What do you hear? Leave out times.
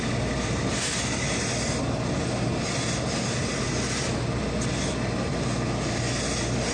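Industrial steam iron on an overhead steam hose, pressing trousers and letting out several short hisses of steam.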